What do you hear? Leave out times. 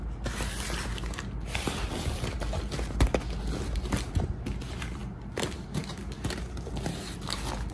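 Handmade paper squishies with a glossy tape-like covering crinkling and rustling as they are handled and set down on a pile, with many irregular small crackles and soft knocks.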